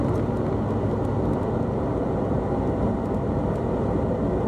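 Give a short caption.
Steady in-cabin drone of a 2013 Subaru WRX STI under way, dominated by driveline vibration carried through stiff aftermarket suspension bushings. This bushing vibration is much louder than the car's quiet Milltek cat-back exhaust.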